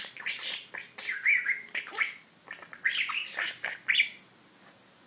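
Budgerigar chattering: a quick run of short chirps, squawky notes and warbles that stops about four seconds in.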